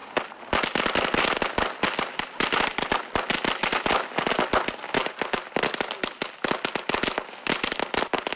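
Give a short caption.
A string of firecrackers going off.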